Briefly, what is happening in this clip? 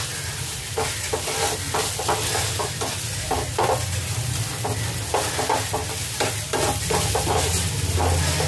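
A wooden spatula scraping, pressing and tapping semolina and mashed potato around a non-stick frying pan in irregular strokes, over a light sizzle of ghee as the suji roasts until fragrant. A steady low hum runs underneath.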